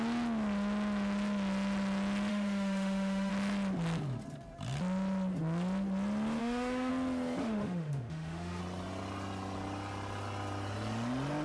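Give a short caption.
Off-road 4x4 trial vehicle's engine revving hard and held at high revs under load as it claws up a steep dirt slope.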